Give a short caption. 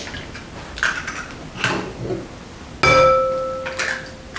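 Eggs tapped against the rim of a porcelain mixing bowl and cracked open.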